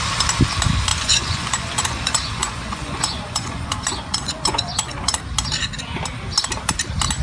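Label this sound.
frying food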